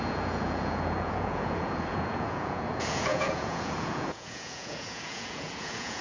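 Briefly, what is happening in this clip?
Steam locomotive moving slowly with its cylinder cocks open, steam hissing in a steady pulsing beat.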